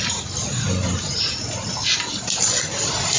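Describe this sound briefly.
Wood fire burning under a clay cooking pot: a steady hiss.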